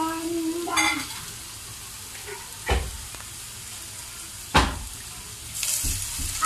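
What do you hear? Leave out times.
Zucchini fritters sizzling as they shallow-fry in a finger's depth of oil, the hiss swelling now and then. Over it come several short, high-pitched calls that rise and fall, and a few sharp knocks.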